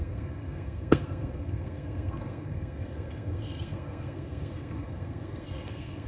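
Steady low rumble of outdoor background noise, with one sharp click about a second in and two faint, short high chirps later on.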